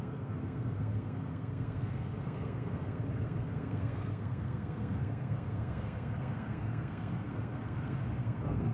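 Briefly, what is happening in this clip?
Steady rumble of a coach's engine and tyres at highway speed, heard from on board.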